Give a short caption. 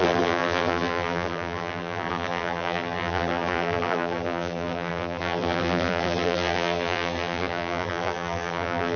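Small sea waves breaking and washing along a concrete slipway.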